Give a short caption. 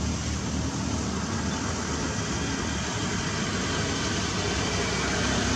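Motor vehicle noise from a nearby road.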